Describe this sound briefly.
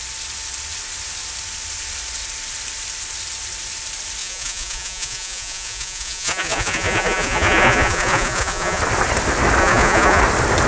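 Thunderstorm with rain.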